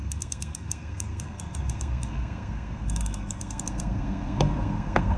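Spinning reel's drag clicking in two runs of quick, evenly spaced clicks as line is pulled off the spool against it, the second run faster, then a couple of single louder clicks near the end. The clicking shows the freshly knotted line is gripping the spool rather than slipping.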